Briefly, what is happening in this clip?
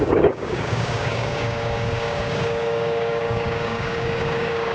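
Medical helicopter lifting off and climbing away, its engine and rotors running loud with a steady whine from the shrouded tail fan and rough bouts of rotor beat mixed with wind buffeting on the microphone.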